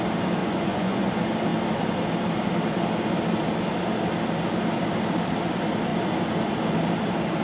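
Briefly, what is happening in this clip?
Steady low machine hum with an even hiss.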